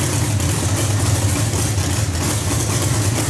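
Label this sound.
car engine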